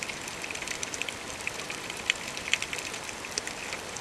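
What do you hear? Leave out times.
Underwater reef ambience picked up by a camera underwater.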